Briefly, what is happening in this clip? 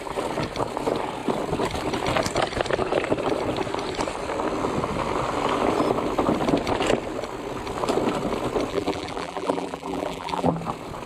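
Fat bike riding fast over a rough dirt trail: tyre noise and the bike rattling and knocking over rocks.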